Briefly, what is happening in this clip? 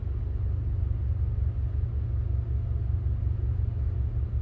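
Tugboat diesel engines running steadily, heard inside the wheelhouse as a low rumble with a fast, even throb.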